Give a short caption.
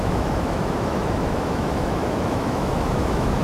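Steady wind noise with no distinct events.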